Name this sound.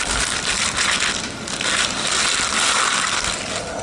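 deep-frying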